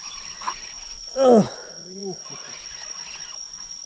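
A steady high-pitched drone of insects from the surrounding forest. About a second in, a loud short call drops sharply in pitch, and a weaker falling call comes just after it.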